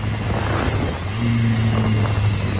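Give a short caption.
Sport motorcycle engine heard from the saddle while riding, its pitch rising and falling as the rider rolls on and off the throttle.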